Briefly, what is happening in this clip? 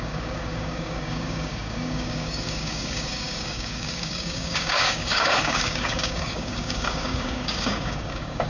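Sany SY225C crawler excavator's diesel engine running steadily under load while the bucket digs into dry rubble and soil.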